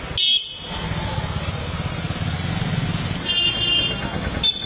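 Street traffic: a vehicle engine running with a low rumble, and short high-pitched horn toots about half a second in, again around three and a half seconds, and once more near the end.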